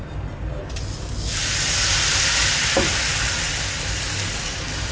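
Thin crepe batter poured onto a hot oiled pan, sizzling loudly from about a second in and slowly easing off as it is spread, with a light tap about three seconds in.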